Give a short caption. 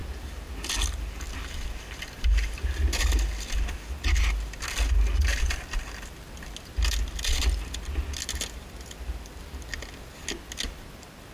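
Footsteps crunching thin ice and dry brush at a pond's edge: irregular crackles and snaps, with a gusty low rumble on the microphone.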